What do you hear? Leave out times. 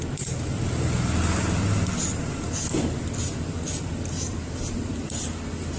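A small metal blade scraping along enamelled copper winding wire in short, irregular strokes, about a dozen in all: the wire's enamel is being scraped off the leads. A steady low hum runs underneath.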